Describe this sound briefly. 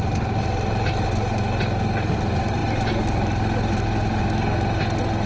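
ATV engine running steadily under way on a sandy trail, with scattered sharp ticks over the engine noise.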